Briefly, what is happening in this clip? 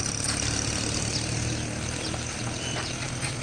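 Outdoor street ambience.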